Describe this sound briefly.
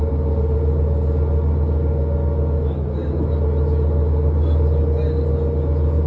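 Cabin sound of a 2006 New Flyer D40LF diesel city bus under way.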